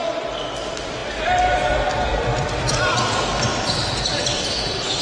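Live basketball court sound: a ball bouncing irregularly on the hardwood floor and players' voices calling out, echoing in a sports hall.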